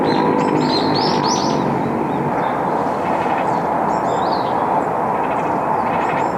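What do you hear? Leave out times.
Calls at a great cormorant nesting colony: many short high chirps scattered throughout.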